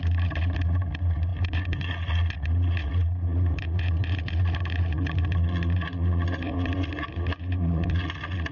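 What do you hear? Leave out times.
Car engine heard from inside the cabin while driving on a gravel track: a steady low drone, with the revs climbing and dropping back several times through gear changes. Gravel crunches and rattles under the tyres and bodywork throughout.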